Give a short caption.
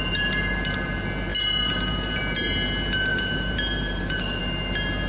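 Wind chimes ringing: scattered strikes whose clear tones hang on and overlap, over a steady low hum.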